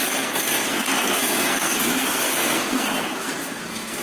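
New York City subway train standing at the platform with its doors open: the steady running noise of the car's equipment, with a few clattering knocks in the first second.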